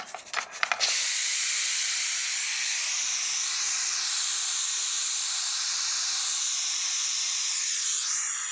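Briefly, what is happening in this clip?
Pressure cooker venting steam in a steady hiss as its whistle weight is lifted with a steel spoon to release the pressure before opening.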